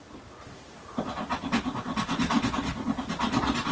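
Scratch-off game card being scratched, faint rapid back-and-forth scraping strokes starting about a second in.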